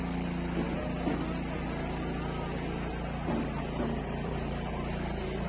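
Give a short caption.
Engine running steadily at a constant speed, a low, even drone, with people's voices faintly mixed in.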